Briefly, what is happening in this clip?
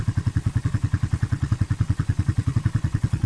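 Suzuki Raider R150's single-cylinder four-stroke engine running through an open Orion aftermarket pipe, first idling steadily with one short rev.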